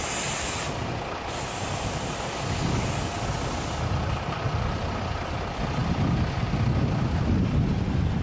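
Wind buffeting the microphone, a rough, uneven low rumble, with a high hiss over the first four seconds that drops away about four seconds in.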